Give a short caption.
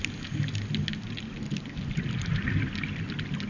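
Underwater sound of a scuba diver breathing, heard through the camera housing: a continuous low bubbling rumble from exhaled bubbles and the regulator, with scattered faint clicks and crackles.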